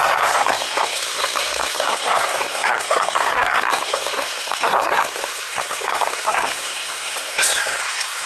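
Spices tumbling inside the slowly rotating glass tubes of a solar spice roaster's drum: an uneven rustling rattle that swells and fades about every half second to second, with small clicks. A brief high squeak sounds near the end.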